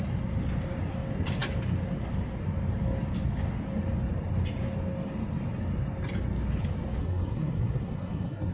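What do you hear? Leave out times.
Steady low engine rumble of harbour vessels, with a faint steady hum and a few light knocks.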